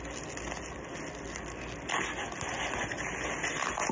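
Plastic bubble wrap crinkling and rustling as it is handled and pulled off a slime container, with a few sharp crackles, the loudest about two seconds in.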